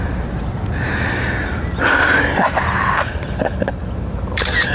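Handling noise as a caught largemouth bass is lifted for a photo: a cluster of short clicks, rustles and breathy sounds from about two seconds in, and a couple of sharp clicks near the end. Under them a steady high tone comes and goes.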